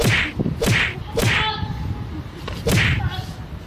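Whip cracks in quick succession, each a sharp lash sweeping down in pitch: three close together, a pause, then two more, one right at the end. They are the sound of a beating.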